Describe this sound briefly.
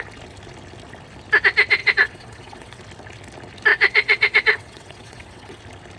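A water frog calling from the pond.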